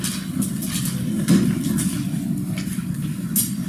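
Laptop keyboard typing: irregular light key clicks, with one louder knock about one and a half seconds in, over a steady low room hum.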